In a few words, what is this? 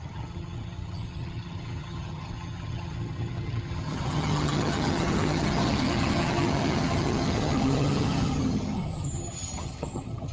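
garbage truck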